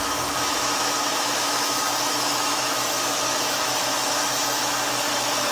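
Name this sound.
lathe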